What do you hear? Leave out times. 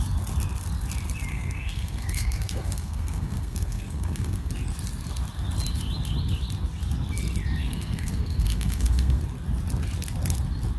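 Small kindling fire crackling, with irregular sharp pops and snaps as dry twigs catch. Small birds chirp briefly now and then in the background.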